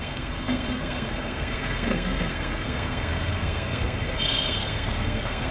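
Steady low rumble and hiss of background noise with faint distant voices, and a brief high-pitched tone about four and a half seconds in.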